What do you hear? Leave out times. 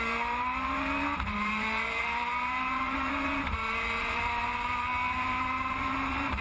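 Onboard sound of an Aussie Racing Car's Yamaha 1300 cc four-cylinder motorcycle engine at full throttle. It climbs through the gears.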